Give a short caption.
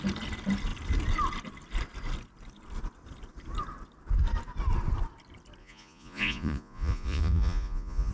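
Water poured from a plastic jug into a car's coolant expansion tank, trickling and gurgling as it fills.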